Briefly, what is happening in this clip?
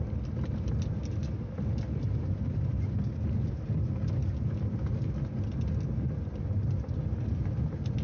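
Car running over a rough, muddy dirt road, heard from inside the cabin: a steady low rumble of engine and tyres with scattered small knocks and rattles from the bumps.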